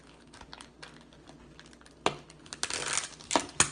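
Plastic shrink wrap on a cardboard booster box being slit with a knife and pulled open: quiet at first, a sharp click a little past halfway, then about a second of crinkling near the end.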